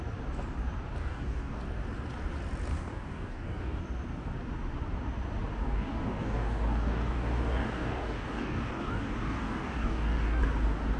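Road traffic on a city street: a steady hiss of tyres and engines with a low rumble, swelling in the second half as vehicles pass.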